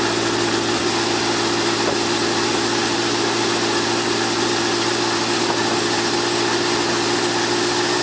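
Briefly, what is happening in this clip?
Kawasaki Z1000 inline-four running through an aftermarket IXIL exhaust on a motorcycle dyno. It idles and the revs rise and fall gently.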